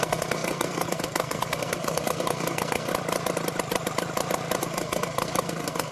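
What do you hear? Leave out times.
Rotax 399cc two-stroke twin-cylinder snowmobile engine running steadily at a fast idle, a rapid even train of firing pulses.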